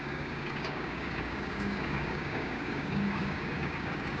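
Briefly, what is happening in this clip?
Hitachi Zaxis 210 crawler excavator's diesel engine and hydraulics running steadily as it digs and swings to load a dump truck.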